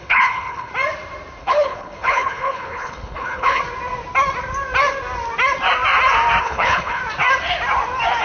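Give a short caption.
Pack of beagles baying while running a rabbit's scent trail, many short barks and a few drawn-out howls overlapping.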